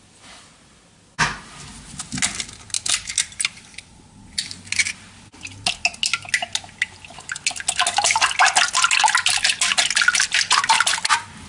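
Whisk beating an egg in a bowl: a fast, dense run of clicks and taps against the bowl that builds up past the middle and stops near the end. Before it there is a sudden knock about a second in, followed by scattered taps.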